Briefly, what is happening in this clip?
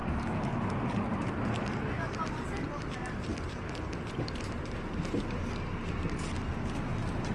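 Steady cabin noise inside a parked coach bus, an even running hum, with faint voices and a few small clicks.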